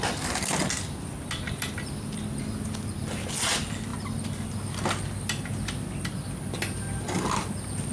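Scattered light clicks and knocks of hands handling a backpack brush cutter's engine, which is not running, with three slightly louder clatters spread through.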